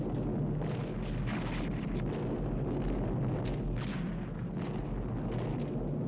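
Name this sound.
aircraft engine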